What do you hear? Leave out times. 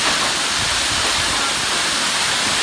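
Tall waterfall falling down a rock face onto rocks and into its plunge pool.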